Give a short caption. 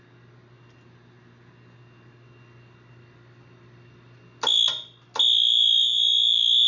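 Wheelock MT4 fire alarm horn strobe sounding, set off by a test of a Pyrochem kitchen hood suppression system.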